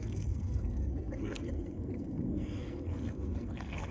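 Shallow water sloshing and splashing in a plastic kiddie pool as a dog steps and paws around in it.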